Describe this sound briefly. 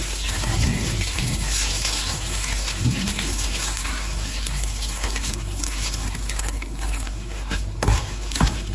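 A knife chops leaves on a wooden board in a few sharp strokes.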